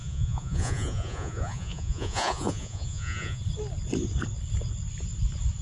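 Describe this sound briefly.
Steady insect chirring with a low rumble underneath.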